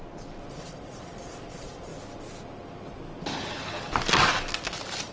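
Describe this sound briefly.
Hands rolling a soft dough log on a wooden tabletop, a faint rubbing.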